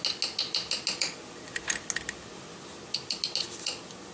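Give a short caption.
Small glass paint jar being opened, stirred and closed: its ridged plastic screw cap clicks in quick runs as it is twisted. A thin metal stirring rod ticks and scrapes against the inside of the glass.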